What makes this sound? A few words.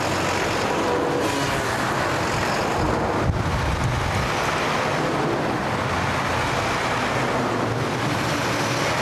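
truck traffic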